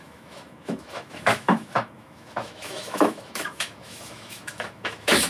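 Scattered light knocks and clicks, a few seconds apart, of someone handling things in a room, with a louder knock near the end; no motor running.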